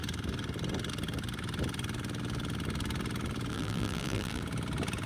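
Two-wheel walking tractor's single-cylinder diesel engine running steadily under load as it drags a trailer of rice sacks through deep mud.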